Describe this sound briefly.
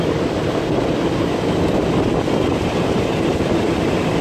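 Passenger motor boat's engine running steadily under way: an even drone with a faint low steady hum beneath it.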